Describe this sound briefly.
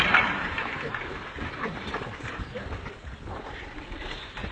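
Voices of an outdoor crowd shouting and calling.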